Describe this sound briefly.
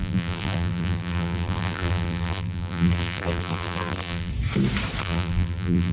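Gloved hands laying barbari bread dough onto a foil-lined baking tray and patting and pressing it flat: irregular soft pats and foil crinkles.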